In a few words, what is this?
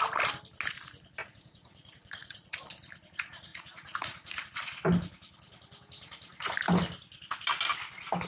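fish splashing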